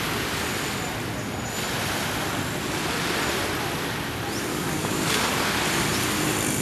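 Small waves washing onto a sandy beach: a steady rushing noise that swells and eases every couple of seconds, with a faint low engine hum in the second half.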